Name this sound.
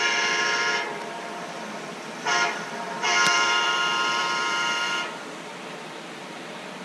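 train horn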